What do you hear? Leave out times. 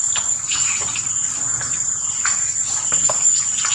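Steady, high-pitched insect drone, with scattered faint clicks and rustles.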